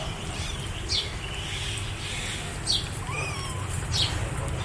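Birds chirping: short, high, falling chirps that repeat about every second and a half, with one brief wavering call a little past the middle, over a steady low hum.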